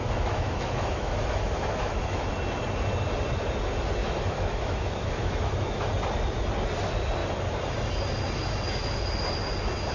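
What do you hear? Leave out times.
Subway train running through a tunnel: a steady rumble of wheels on track, with a faint high squeal coming and going.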